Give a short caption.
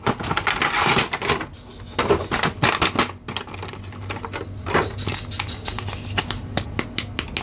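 Stiff plastic blister packaging crinkling and clicking as an action figure is worked out of its pack, in many quick bursts of rustling and sharp clicks.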